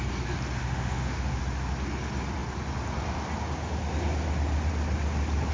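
Road traffic crossing a long road bridge: a steady low hum of vehicles with a noisy haze over it.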